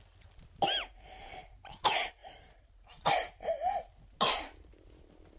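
A toddler coughing four times, about a second apart, with small voiced sounds between the coughs.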